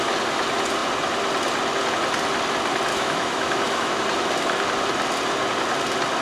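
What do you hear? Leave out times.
Steady whirring hum of a film projector running, with a constant hiss and no change in pitch or level; the silent footage carries no sound of its own.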